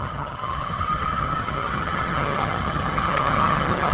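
A steady high-pitched siren-like tone that wavers slightly and grows louder, over the wind and road rumble of riding a bike.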